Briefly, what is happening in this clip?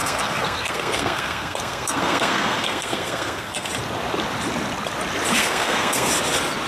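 Sea waves washing onto the beach, swelling and ebbing.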